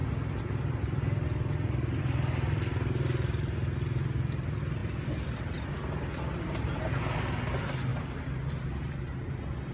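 Steady low rumble of a motor vehicle engine, fading slightly near the end, with a few faint high chirps about five and a half to six and a half seconds in.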